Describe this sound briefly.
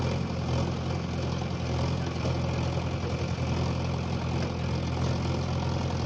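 JCB 3DX backhoe loader's diesel engine running steadily while the backhoe arm digs soil on a riverbank.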